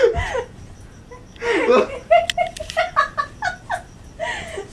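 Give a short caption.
Laughter in several bursts of quick, rhythmic pulses, with quieter gaps between them.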